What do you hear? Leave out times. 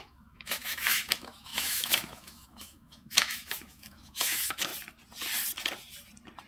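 Paper rustling and crinkling in short irregular bursts, a sheet being handled while a drill colour list is searched.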